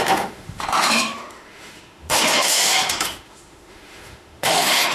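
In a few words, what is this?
scrap metal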